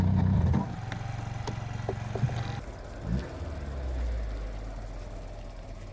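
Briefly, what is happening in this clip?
Yamaha N-Max 125 scooter's single-cylinder four-stroke engine running at a steady cruising speed, with wind rushing past the microphone.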